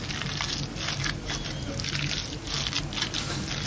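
Soft, irregular squelching of raw minced meat with grated onion being kneaded and squeezed by a gloved hand.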